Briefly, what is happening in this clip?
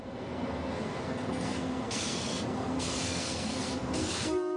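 Indian Railways train at a station.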